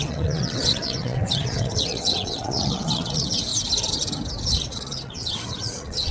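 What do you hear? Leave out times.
Birds chirping, a dense chorus of rapid high chirps throughout. A few dull thumps come through.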